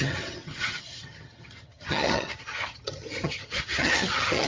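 Rubbing and scraping handling noises in irregular bursts, about two seconds in and again near the end, as a phone is shifted about and a head gasket is set onto a bare engine block.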